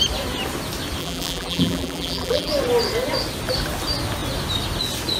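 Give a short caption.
Ducklings peeping: faint, quick runs of short, high peeps, repeated many times, over a low steady rumble.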